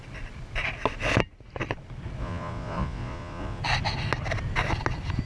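Air rushing over the camera microphone in paraglider flight, coming in uneven gusts, with a few sharp knocks.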